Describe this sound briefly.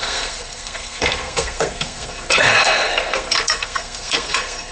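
Hand ratchet wrench clicking in short strokes and metal nuts and tools clinking as the air spring's bracket nuts are run down.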